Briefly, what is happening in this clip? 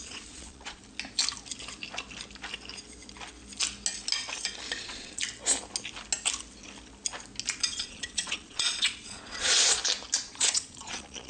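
Close-miked eating.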